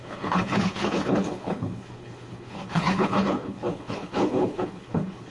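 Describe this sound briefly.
Chef's knife slicing a red bell pepper into strips on a wooden cutting board: quick crunching cuts that knock on the wood, in two runs.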